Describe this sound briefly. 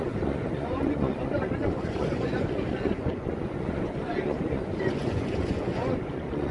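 Steady wind buffeting the microphone over the running of a sport-fishing boat and the sea around it, an even, unbroken noise with no distinct events.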